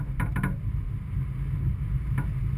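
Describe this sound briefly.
Whitby 42 sailboat under way: a steady low rush of wind and water along the hull.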